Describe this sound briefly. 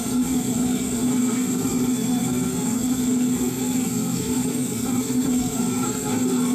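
Steady rushing of running water with a low, unchanging hum.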